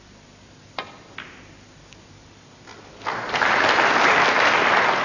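Two sharp clicks about half a second apart, the cue striking the cue ball and snooker balls colliding, then audience applause breaking out about three seconds in and carrying on to the end.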